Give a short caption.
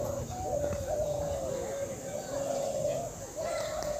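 Many caged derkuku doves cooing at once, their low coos overlapping and following one another without a break.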